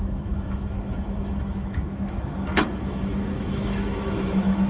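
A car's hood latch clicking open once, sharp and brief, about three seconds in, as the hood is lifted. Under it runs a steady low rumble with a steady hum.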